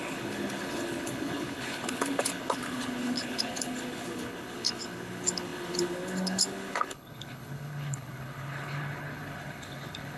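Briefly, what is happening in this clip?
Scattered sharp clicks and taps from a water bottle being handled and turned over in the hands.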